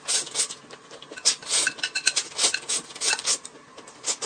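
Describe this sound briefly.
Close-up eating sounds: noodles being slurped and chewed, with chopsticks clicking and scraping against a plate. Irregular short clicks and taps throughout.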